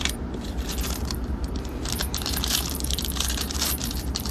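Foil wrapper of a Bowman Chrome trading card pack crinkling steadily with many small crackles as it is handled and torn open by hand.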